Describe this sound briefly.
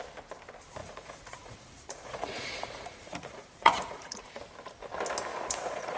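Diesel fuel pouring and splashing into a drain pan as a spin-on fuel filter is unscrewed and taken off.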